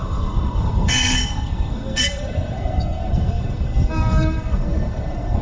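Siren wailing, its pitch rising and falling slowly over several seconds, over a steady low rumble of wind and riding noise. A few brief higher-pitched sounds cut in about a second in, again near two seconds, and around four seconds.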